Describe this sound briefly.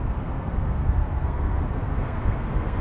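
Wind rumbling on the microphone over road traffic.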